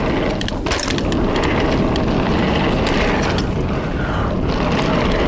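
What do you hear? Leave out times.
Wind rushing over the microphone and knobby tyres rumbling on flagstone and concrete as a mountain bike rides downhill.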